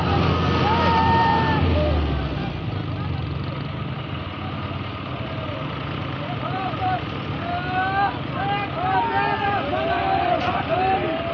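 Diesel tractor engines running hard, loudest in the first two seconds and then fading under a crowd of men shouting and cheering. The yells grow busier toward the end.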